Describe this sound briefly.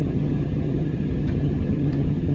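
Steady roar of a jet airliner's engines and airflow heard from inside the passenger cabin in flight, a deep even rumble with a faint steady whine above it.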